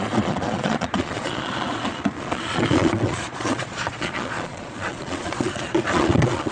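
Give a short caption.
Scraping, rustling and short knocks of a gloved hand working inside the open cutting chamber of a Sterwins 2500 W electric garden shredder, trying to turn a cutting disc that will not rotate because a twig is jammed in it.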